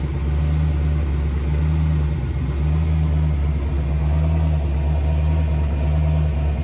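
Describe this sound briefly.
Turbocharged LS V8 in a Fox-body Mustang idling steadily just after a cold start, with a deep, even drone.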